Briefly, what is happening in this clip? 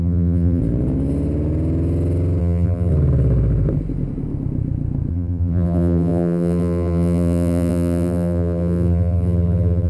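2015 Subaru STI's turbocharged 2.5-litre flat-four through a Tomei titanium catback exhaust.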